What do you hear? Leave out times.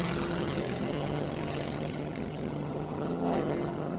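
Sport motorcycles riding past one after another through bends, their engines revving up and down with throttle and gear changes.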